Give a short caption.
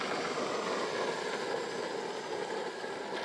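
Power Wheels Lightning McQueen ride-on car upgraded to 18 volts driving on asphalt: its electric drive motors and gearboxes run and its hard plastic wheels roll, making a steady, rough noise.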